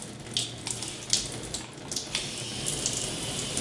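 Water spraying from a Delta In2ition handheld shower head onto tile, a steady hiss with a few sharper spatters in the first two seconds as the spray setting is changed.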